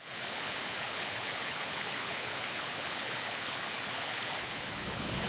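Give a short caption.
Small waterfall pouring into a pool.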